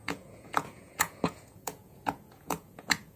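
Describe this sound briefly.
Slime being kneaded and squeezed by hand.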